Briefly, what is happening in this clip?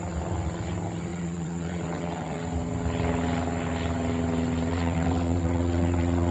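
Cessna 172 Skyhawk's piston engine and propeller passing overhead.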